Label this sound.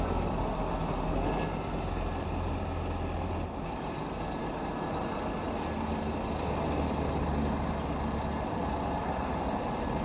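garbage truck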